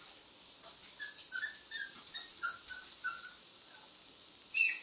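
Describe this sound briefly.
Chihuahua whining in a run of short, high, falling yips.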